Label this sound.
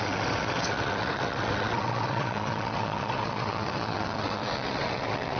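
road traffic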